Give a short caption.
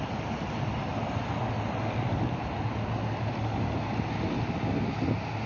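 Steady highway traffic from cars and buses passing.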